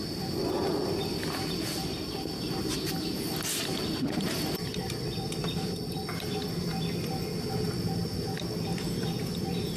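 Steady high-pitched drone of insects in the background, with one brief loud sound about three and a half seconds in.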